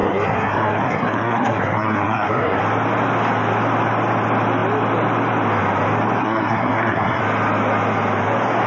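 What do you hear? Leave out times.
Steady diesel engine noise from earth-moving machinery at work, a tracked loader loading sand, with a constant low drone underneath.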